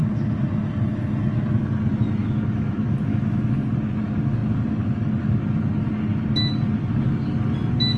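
Air fryer running: its fan gives a steady low whirring hum. Two short high beeps sound near the end.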